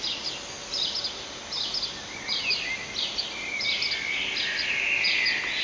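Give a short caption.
Many birds calling together: a dense run of short, high chirps with several warbling phrases in between.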